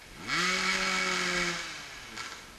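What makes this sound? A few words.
dirt bike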